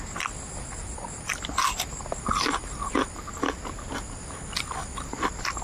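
A person chewing crunchy dried fried pork close to the microphone: irregular crunches and mouth clicks, loudest about one and a half seconds in and again a little past the middle.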